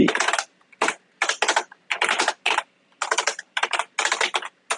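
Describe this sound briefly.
Fast typing on a computer keyboard: quick runs of keystrokes with short pauses between them.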